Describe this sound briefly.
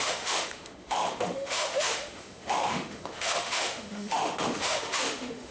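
Nerf Rival blaster firing foam balls in quick succession.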